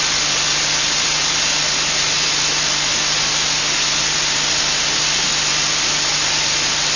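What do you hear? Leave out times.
Steady hiss of static with a faint, constant electrical hum underneath; the level never changes and no other sound comes through.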